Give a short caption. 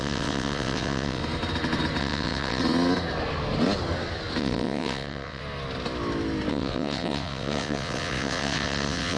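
Dirt bike engine heard from the rider's helmet as the bike rides off, revving up and falling back again and again as it speeds up and shifts gears.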